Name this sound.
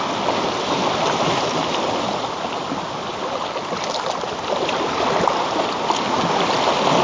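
waves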